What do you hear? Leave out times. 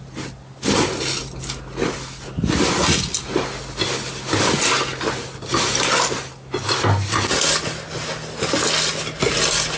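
Crumbly yellow 'tofu dregs' slime being pressed and squeezed by hand, giving a run of short crackles, pops and squishes.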